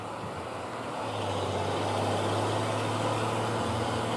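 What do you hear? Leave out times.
Loaded Mitsubishi Fuso 220 PS dump truck's diesel engine pulling steadily up a steep grade. It is a low, steady drone that grows steadily louder as the truck comes closer.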